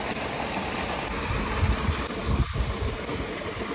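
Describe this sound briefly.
A woodland stream running steadily, its level jumping abruptly several times from shot to shot, with a few short sharp knocks and clinks of handling food and utensils.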